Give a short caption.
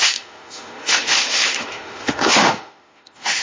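Cardboard shoebox and tissue paper being handled: a string of short scrapes, knocks and paper rustles.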